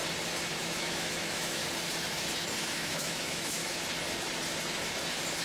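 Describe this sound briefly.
Automatic bottle cartoning machine running steadily. It makes a continuous mechanical clatter and hiss over a steady low hum, with scattered faint clicks.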